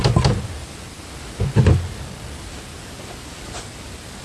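Spatula stirring thick hot-process soap batter in a slow-cooker crock in quick regular strokes, stopping about half a second in. Then quiet room tone, with two soft knocks just before two seconds in.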